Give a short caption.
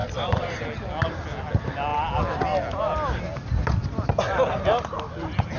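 A volleyball being struck by players' hands and forearms on a grass court, heard as sharp slaps.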